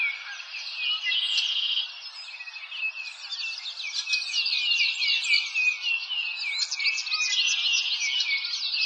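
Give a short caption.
A dense chorus of many birds chirping and singing, with short rising and falling calls overlapping throughout.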